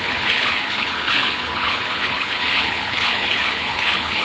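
Pork adobo frying in its own rendered fat in a stainless steel pot: a steady sizzle with irregular crackles and pops. It is the sign that the soy-vinegar braising liquid has reduced away and the meat is now frying dry.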